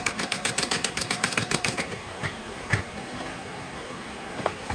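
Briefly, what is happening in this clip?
Wood lathe running with a steady motor hum, broken by scattered knocks and bursts of rapid, even ticking.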